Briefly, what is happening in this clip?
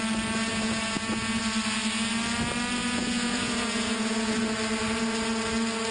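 DJI Flame Wheel 450 quadcopter's brushless motors and propellers in flight, heard loud and close from the camera mounted on the frame.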